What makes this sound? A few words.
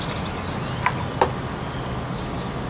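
clicks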